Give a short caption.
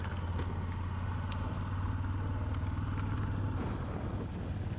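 Dual-sport motorcycle engine running steadily under way.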